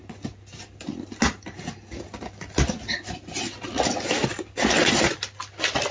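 A small cardboard shipping box being handled and opened by hand: a couple of sharp taps or knocks, the loudest one nearly one and a half seconds in, then rustling and scraping of cardboard and packaging from about three and a half to five seconds in.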